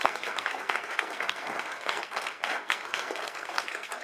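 An audience applauding, a dense, steady clapping.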